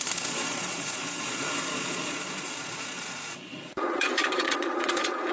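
Steady scraping of a hand tool on the cut end of a steel tube, then, after a brief break, a run of metal clicks and clanks as a steel tube is set and clamped in a chop saw's vise.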